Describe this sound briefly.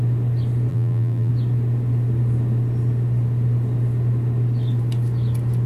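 Sphynx kitten chattering while watching out of a window.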